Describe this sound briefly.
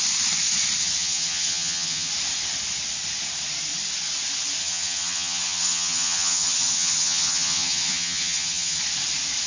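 Hornby OO scale model train running on sectional track, its small motor and wheels making a steady hissing whir that swells each time the train passes close by, several times over.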